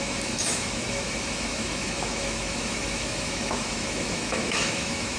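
Cardboard box and paper packaging being handled: two short rustles or scrapes, one about half a second in and a louder one near the end, with a few small clicks, over a steady background hum.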